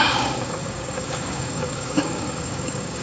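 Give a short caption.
Steady high-pitched insect drone over outdoor ambience.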